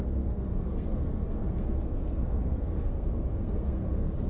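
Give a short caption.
Heavy tractor-trailer truck heard from inside its cab while driving: a steady low engine drone and road noise with a constant hum.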